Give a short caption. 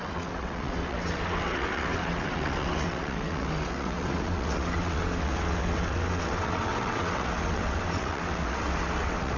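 Steady, loud rumbling background noise with a deep low hum underneath, like road traffic.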